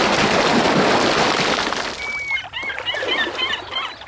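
A loud rushing noise fades out over the first two seconds. Then comes a short whistle and a quick run of high bird chirps, which stop near the end.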